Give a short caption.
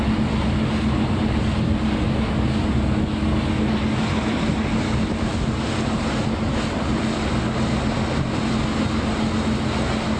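Motorboat engine running steadily under way, a constant drone, over the rush of the churning wake and water.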